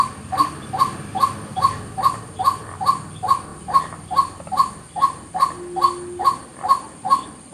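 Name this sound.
waterhen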